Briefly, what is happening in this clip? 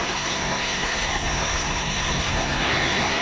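Large sawmill band saw running steadily while sawing red meranti timber into boards: an even, loud machine noise with a faint steady high whine.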